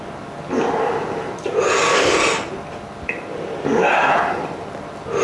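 A man breathing heavily, four loud noisy breaths, as he suffers the burn of a very hot chilli sauce.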